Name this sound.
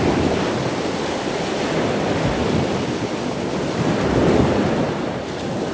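water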